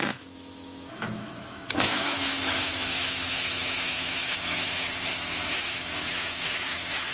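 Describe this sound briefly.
Parkside Performance PPSK 40 A2 plasma cutter cutting sheet steel: the arc and its air jet give a loud, steady hiss, with a steady hum from the built-in compressor underneath.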